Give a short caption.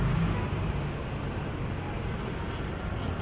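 Busy city street traffic heard from close among the vehicles: the engines of jeepneys, motorcycles and cars running steadily alongside.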